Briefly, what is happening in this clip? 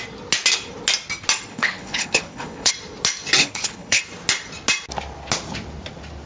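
Hammer blows on a red-hot steel blade cut from a tractor plough disc, resting on a post anvil. Some fall on a hot chisel held on the steel to cut its outline, others straight on the blade.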